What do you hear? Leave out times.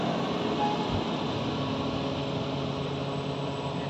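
Large wheel loader's diesel engine running as the machine drives past and on away down the dirt road, the drone slowly growing fainter.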